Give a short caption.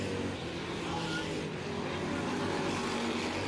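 A pack of street stock race cars racing around a short oval, their engines blending into one continuous drone whose pitch rises and falls as the cars pass through the turns.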